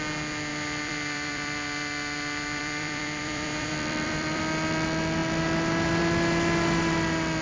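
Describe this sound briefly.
Electric motor and propeller of a Tek Sumo foam flying wing running in flight, heard from a camera on the wing: a steady whine over rushing wind.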